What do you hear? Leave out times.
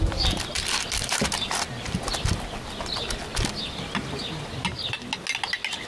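Small birds chirping repeatedly.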